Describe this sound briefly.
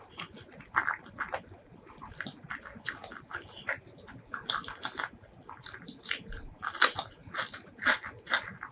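Close-miked eating sounds: steady chewing and crunching of hand-fed mouthfuls of rice, curried egg and crisp raw greens, with many small wet mouth clicks.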